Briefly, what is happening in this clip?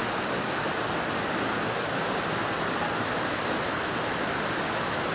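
Waterfall pouring down a steep rock face: a steady, even rush of falling water.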